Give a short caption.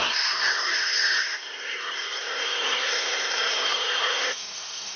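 Clanks and knocks of a metal bracket being handled and clamped in a bench vise.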